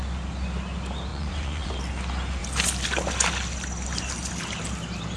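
A hooked fish splashing briefly at the water's surface about three seconds in, over a steady low hum.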